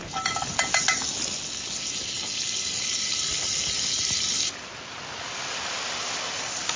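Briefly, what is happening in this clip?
Pancake batter frying in hot oil in a pan, a steady sizzle that changes abruptly at several cuts.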